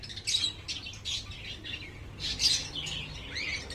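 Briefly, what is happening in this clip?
Caged African lovebirds chirping.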